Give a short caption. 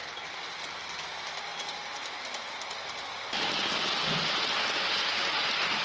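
LGB garden-scale model train running along its outdoor track, a steady rolling noise.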